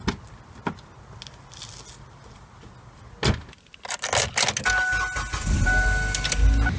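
A Kia Spectra sedan being got into and started. A car door shuts with a knock about halfway through, and the key clicks into the ignition. A steady two-tone warning chime sounds while the engine cranks and catches with a low rumble. Near the end the engine's pitch rises as the car pulls away.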